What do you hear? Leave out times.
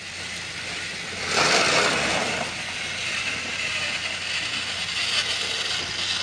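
Battery-powered TrackMaster toy train motors whirring and rattling along plastic track.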